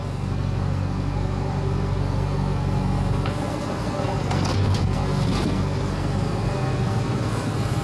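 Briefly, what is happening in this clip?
JCB 3DX backhoe loader's diesel engine running under hydraulic load, swelling and easing as the backhoe digs and swings.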